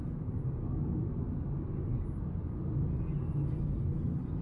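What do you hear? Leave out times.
Car on the move: a steady low rumble of tyres on the road and engine, with a few faint ticks.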